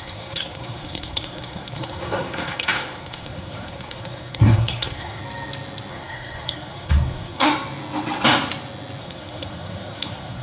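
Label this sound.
frying oil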